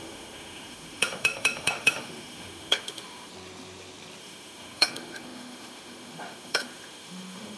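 Metal spoon and fork tossing chopped peppers, onions and tomatoes in marinade on a ceramic plate, clinking against the plate. A quick run of about five clinks comes a little over a second in, then single clinks near three, five and seven seconds.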